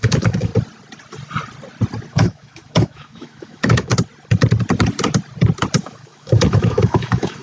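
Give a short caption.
Computer keyboard being typed on: quick bursts of key clicks with short pauses and a few single keystrokes between.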